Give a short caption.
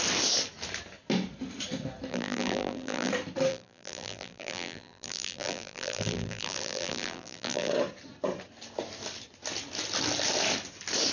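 Clear plastic packaging bags crinkling and rustling in irregular handfuls as they are pulled off stainless-steel mixer-grinder jars, with now and then a light clink of a steel jar being set down.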